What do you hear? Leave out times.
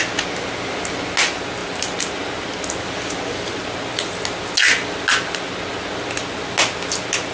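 Sparse, faint crackles and clicks of hands working with adhesive tape and a thin plastic trash bag: tape pulled off the roll and the bag's plastic rustling as it is handled.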